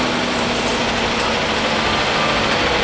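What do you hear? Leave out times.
Heavy truck's diesel engine pulling a house-laden trailer away at low speed.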